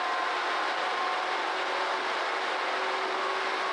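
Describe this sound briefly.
Tobu Railway electric commuter train running at speed, heard from inside the front car: a steady rush of wheel and rail noise with a faint motor whine that creeps slightly up in pitch.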